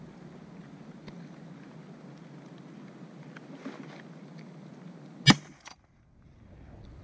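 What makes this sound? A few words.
shotgun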